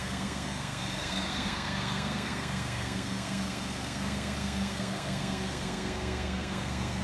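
Concrete pump's engine running steadily: a continuous low hum with a noisy background, feeding concrete through the hose.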